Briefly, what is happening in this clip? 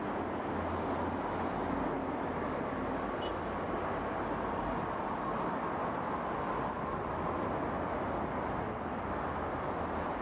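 Heavy traffic on a multi-lane highway: a steady rush of tyres and engines from cars and trucks passing.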